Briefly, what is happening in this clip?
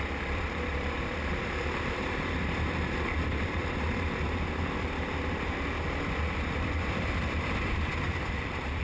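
Four-stroke rental kart engine running at speed, heard onboard with wind noise on the camera.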